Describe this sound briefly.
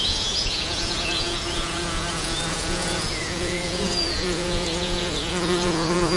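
Bees buzzing.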